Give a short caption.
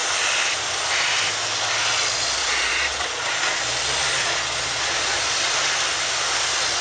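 Diesel engines of a Cat 345D hydraulic excavator and a Cat 770 haul truck running steadily as the excavator digs and loads the truck.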